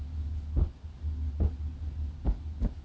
Sound effects > Objects / House appliances
Plushy Plop
The sound of a plushy or pillow hitting another squishy surface.
beans, dropping, pillow